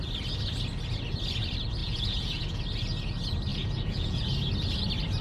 Into this tree, sparrows are fighting on the early morning, because these birds feel so good being fighting waking up !